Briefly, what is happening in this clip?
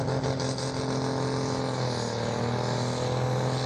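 Pulling tractor's engine running loud and steady under load.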